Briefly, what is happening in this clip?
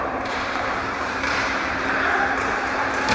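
Overlapping voices of a crowd in a large hall.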